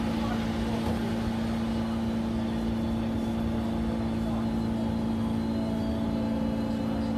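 Kawasaki Heavy Industries C151 MRT train running at a steady speed: a constant hum with a steady rumble underneath, unchanged throughout.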